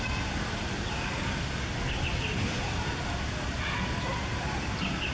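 Outdoor ambience: a steady hiss and low rumble, with faint short bird chirps in small runs now and then.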